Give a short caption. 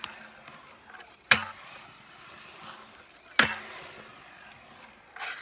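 Stunt scooter's small hard wheels rolling over concrete ramps.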